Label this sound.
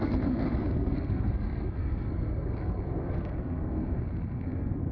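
jet aircraft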